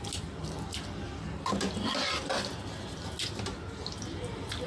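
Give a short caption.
A metal spoon clinking and scraping against aluminium cooking pots as thick beef curry is scooped out and laid onto rice: scattered clinks with a few longer scrapes.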